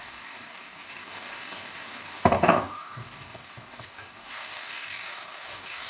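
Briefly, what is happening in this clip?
Wooden spatula stirring and scraping cubes of butternut squash around a wok, over a low sizzle from the sauce.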